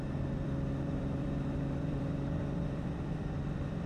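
Nissan 350Z's 3.5-litre V6 droning at a steady cruising speed inside the cabin, with road noise underneath. The sound cuts out abruptly for an instant near the end.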